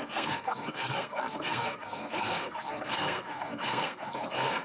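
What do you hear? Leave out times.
Shop-made scratch stock scraping a Grecian ogee molding profile into the edge of a wooden board.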